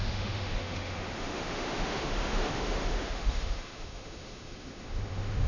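Sea surf breaking and washing over rocks: a steady rush of white water with a low rumble, swelling a little one and a half to two and a half seconds in.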